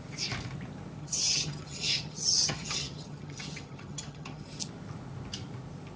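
Small plastic toy pieces and containers being handled: irregular clicks and light clatters, with a few short scraping rustles in the first three seconds.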